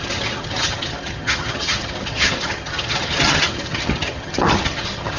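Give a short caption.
Clear plastic bag of brownie mix crinkling and rustling in short irregular spells as a child's fingers pick and pull at its top, trying to open it.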